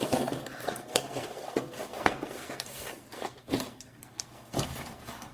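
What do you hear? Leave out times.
Hard plastic clacking, knocking and rattling as two hand-worked Iron Man and Hulk battle-toy figures are made to punch each other.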